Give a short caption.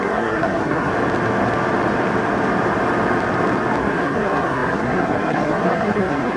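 Steady cabin noise inside a Boeing 717 taxiing: an even hum and rush from its rear-mounted Rolls-Royce BR715 turbofans at low power, with a faint high whine.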